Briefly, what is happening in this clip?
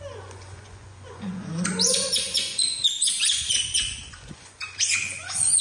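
Baby macaques squealing.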